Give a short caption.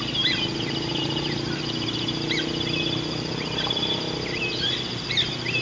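Bush ambience: many short bird chirps and calls scattered throughout, over a steady high-pitched buzz and a low background hum.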